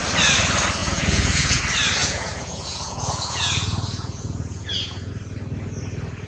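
A series of four or five short, high animal calls, each falling in pitch, about a second and a half apart and growing fainter, over steady outdoor background noise.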